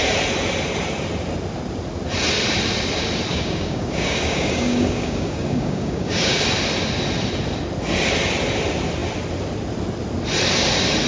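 A person breathing slowly and deeply, faint: four stronger drawn breaths of about two seconds each, with softer ones between.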